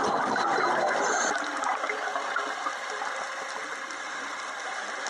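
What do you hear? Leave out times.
Scuba diver breathing through a regulator.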